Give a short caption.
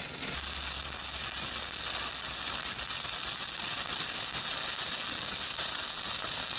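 Stick (shielded metal arc) welding with a 1/8-inch 7018 electrode: the arc sizzles and crackles steadily as a fill bead is run along the bottom toe of a horizontal groove joint.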